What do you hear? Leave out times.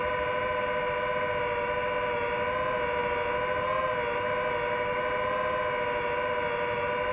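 DJI FPV drone's motors and propellers whining steadily in flight, the pitch wavering slightly as the throttle changes.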